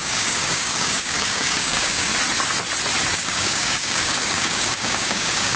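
Torrential rain pouring down on a canvas awning and a flooded street: a loud, steady, dense hiss with scattered sharper patters of impacts.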